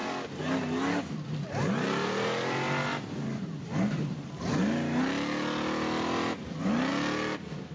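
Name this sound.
buggy engine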